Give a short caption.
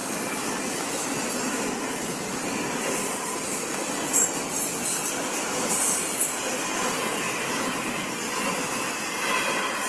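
A Florida East Coast Railway freight train passing close by.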